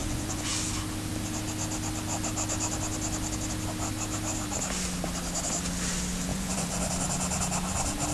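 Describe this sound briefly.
Pencil scratching on paper in short shading strokes, on and off.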